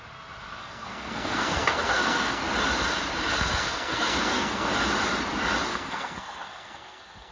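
Keikyu electric commuter train passing close by over a level crossing. It builds to a loud rush with the wheels clacking over the rail joints in a steady rhythm, then fades away as it goes.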